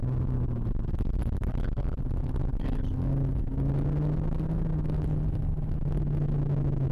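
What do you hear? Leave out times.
Lada VAZ-2114's four-cylinder engine running hard in a low gear, heard from inside the cabin.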